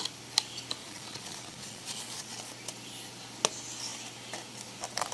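White cardboard box being handled and slid open: scattered clicks and light scrapes of card on card, the sharpest a little past the middle and a quick cluster near the end, over a steady low hum.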